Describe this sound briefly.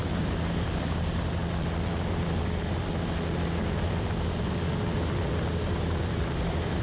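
Piper Tri-Pacer light aircraft's engine and propeller running steadily in flight: a loud, constant low hum with a rush of air noise over it.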